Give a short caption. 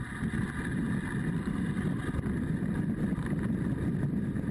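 Adventure motorcycle's engine running steadily at riding speed, with wind buffeting the microphone.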